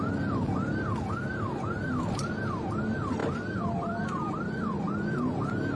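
Police car siren in fast yelp mode, sweeping up and down about twice a second, over the cruiser's engine and road noise during a pursuit. A single sharp click comes about three and a half seconds in.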